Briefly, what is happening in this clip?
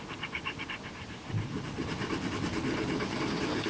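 Pencil shading on paper.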